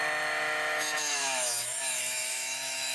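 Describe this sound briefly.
Small electric benchtop cutoff saw (Drillmaster 120-volt 2-inch) running at speed, its motor slowing under load as the blade cuts through a brass cartridge case, with a scraping noise over the hum.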